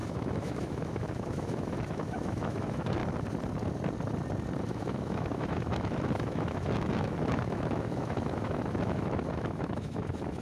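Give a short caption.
Wind rushing over the microphone of a moving Bajaj motorcycle, over the steady running noise of the bike.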